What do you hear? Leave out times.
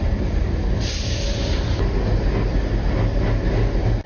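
WDM-3A diesel locomotive idling with a steady low rumble.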